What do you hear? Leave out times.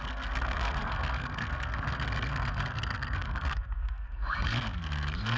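Brushless electric motor and propeller of an RC MX2 aerobatic plane heard from onboard, a steady whine that rises briefly and settles lower.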